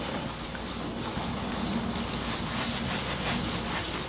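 Microfiber towel rubbing beeswax paste into a concrete countertop in circles, a steady scrubbing hiss close to the microphone.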